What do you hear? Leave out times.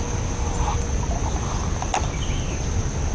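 Insects chirring in one steady high note throughout, over faint low background noise.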